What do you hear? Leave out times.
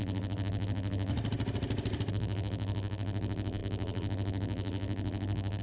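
Yamaha Raptor 700R ATV's single-cylinder engine, fitted with a Monster aftermarket exhaust, running steadily at low speed close to the microphone.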